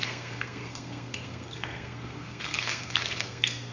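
Eating sounds: wet squishes, bites and small clicks as saucy seafood-boil food is chewed and pulled apart by hand, with light crinkles from the plastic boil bags, over a steady low hum.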